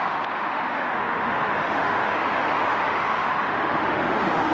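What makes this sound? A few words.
road traffic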